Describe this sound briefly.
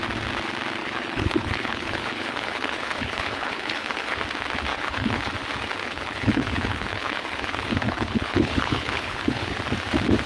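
Heavy rain falling steadily, a dense patter of drops.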